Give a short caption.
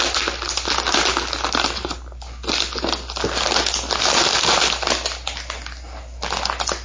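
Foil snack bag crinkling as a hand rummages in it for crackers and handles it open.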